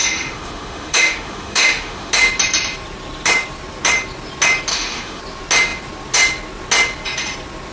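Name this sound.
hammer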